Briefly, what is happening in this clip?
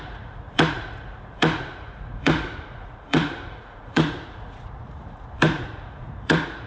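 Hammer blows on wood: a couple of light taps.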